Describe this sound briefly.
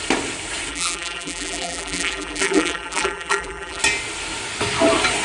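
Chicken and masala sizzling in hot oil in a metal cooking pot while a metal spoon stirs it, scraping and knocking against the pot's sides in a handful of irregular clinks.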